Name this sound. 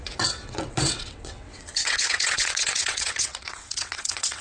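spray can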